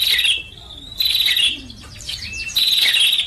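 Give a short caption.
Tailorbird (prenjak) calling loudly: rapid runs of sharp, high chirps repeating again and again with short breaks between runs.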